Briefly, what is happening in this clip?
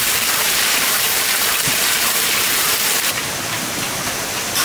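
A metal skimmer scrapes and taps through cooked rice in a steel pot, giving many short clicks.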